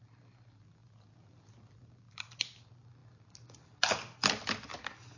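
Makeup items being handled and picked up, with two sharp clicks followed by a brief burst of louder clattering and rustling about three and a half seconds in, as a red lip pencil is picked up. A low steady hum runs underneath.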